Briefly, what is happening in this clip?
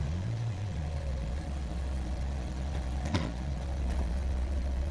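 Bobcat E85 compact excavator's diesel engine running steadily while the machine tracks off a flatbed truck, with several sharp clanks of the steel tracks and undercarriage along the way.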